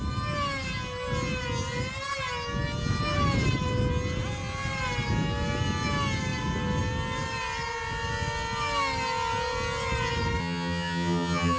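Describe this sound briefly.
Two control line combat model airplanes with small high-revving engines running flat out as they circle on their lines, a high whine whose pitch rises and falls with each lap. The two engines' tones weave against each other throughout.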